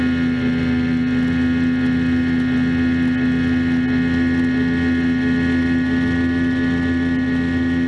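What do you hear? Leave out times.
Mercury 150 outboard motor on a bass boat running at a steady, high cruising speed, its pitch holding level throughout.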